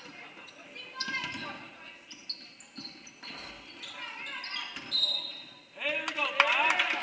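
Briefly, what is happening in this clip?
A basketball being dribbled on a hardwood gym floor.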